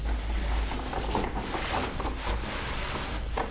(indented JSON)
{
  "title": "Mladinska, Maribor, Slovenia - several meters long paper with typed words",
  "date": "2013-06-05 09:26:00",
  "description": "pulling paper with 18 textual fragments out of typewriter\npart of ”Sitting by the window, on a white chair. Karl Liebknecht Straße 11, Berlin”\nroom, sounds of paper",
  "latitude": "46.56",
  "longitude": "15.65",
  "altitude": "285",
  "timezone": "Europe/Ljubljana"
}